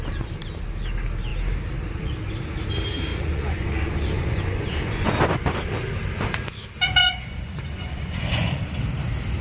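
A vehicle horn gives one short toot about seven seconds in, over a steady low rumble.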